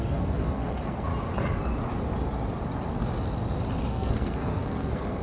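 Steady outdoor background noise: a low rumble with no distinct events.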